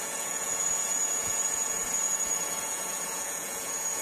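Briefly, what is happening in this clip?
Metal lathe turning a steel part, the cutting tool taking a cut: a steady machining noise with a high whine.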